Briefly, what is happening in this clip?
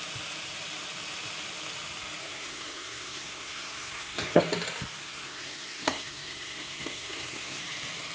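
Mixed vegetables sizzling in hot oil in a frying pan while a wooden spatula stirs them, with a few sharp knocks of the spatula against the pan.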